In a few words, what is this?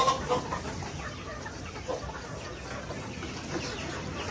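chicken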